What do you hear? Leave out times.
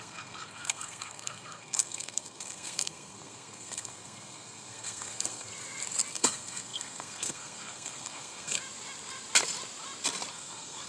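A steel hoe chopping and scraping into dry, leaf-strewn soil in irregular strokes as earth is hilled up around young corn stalks. Bird calls carry in the background.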